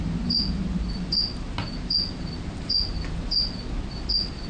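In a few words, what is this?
cricket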